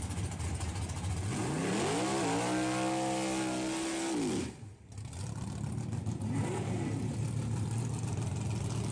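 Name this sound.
truck engine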